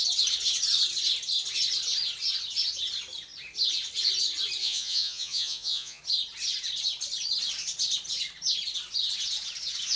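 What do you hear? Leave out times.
A flock of house sparrows chirping together: a dense, unbroken chatter of short, high chirps from many birds at once.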